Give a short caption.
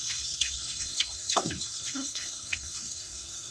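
Piglets eating dry feed off a concrete floor: irregular crunching and clicking as they chew and nose the grain.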